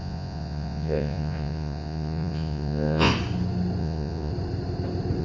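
A single sharp knock, like a hard object set down or struck, a little past halfway, over a steady low hum.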